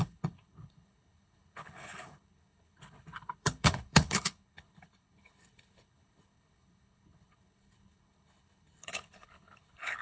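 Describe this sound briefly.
3D-printed plastic parts being handled and fitted together by hand.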